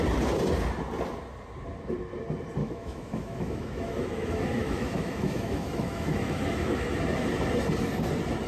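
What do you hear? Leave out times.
A Tokyu electric train running slowly through a level crossing, the wheels clicking over the rails.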